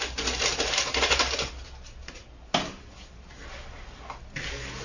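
Hands rubbing and mixing a crumbly semolina and coconut dough in a bowl: a dense rustling for about two seconds, then a sharp knock about two and a half seconds in and quieter rubbing after it.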